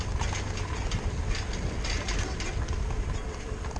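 Riding noise from a moving bicycle: a steady low rumble of wind on the microphone with irregular light clicks and rattles.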